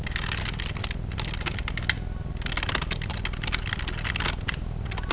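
Rapid keyboard-typing clicks in bursts, pausing briefly about two and four and a half seconds in, over a steady low hum.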